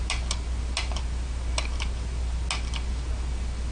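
Computer mouse button clicking four times, about a second apart, each a sharper press followed closely by a lighter release, over a faint low steady hum.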